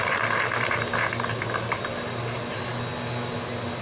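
Gallery applause and clapping around a golf green after a short putt, dying away over the first second or two. Quiet outdoor background follows.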